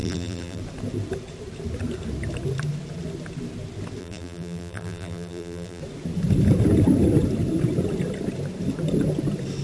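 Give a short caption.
Scuba diver breathing through a regulator, heard underwater.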